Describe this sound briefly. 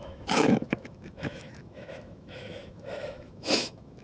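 Sharp, noisy breaths and snorts of a person straining while hauling on a rope to free a magnet stuck in the canal.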